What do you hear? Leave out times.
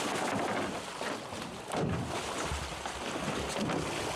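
Wind buffeting the microphone over sea water splashing against the side of a boat, with scattered knocks.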